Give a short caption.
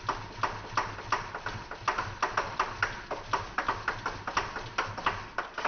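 Small-block Chevy V8 idling with a rapid, uneven tapping from the valve train. The owner takes the tapping for a lifter or rocker arm on one side, after a rocker arm broke and the valve lash was readjusted.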